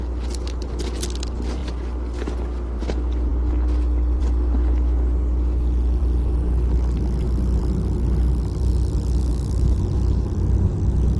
railway line, Staten Island
footsteps in reeds and ice, then crackling power lines